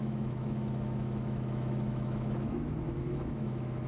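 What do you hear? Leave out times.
Big-block V8 of a nitrous drag-racing Ford Mustang idling steadily, heard from inside the car.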